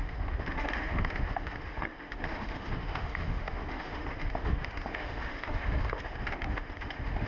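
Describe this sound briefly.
Mountain bike descending a rough dirt singletrack: a continuous rattle and knocking of the bike and camera over the bumps, with wind buffeting the microphone.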